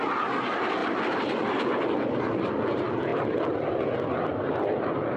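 Hawker Hunter jet fighter's Rolls-Royce Avon turbojet on a flypast: a loud, steady jet sound whose pitch falls as the aircraft passes and draws away.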